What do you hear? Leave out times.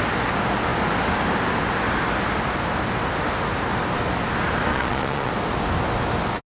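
Steady rushing wind outdoors.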